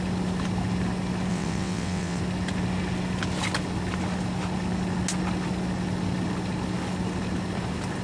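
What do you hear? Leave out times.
A steady low mechanical hum, like a small motor or engine running.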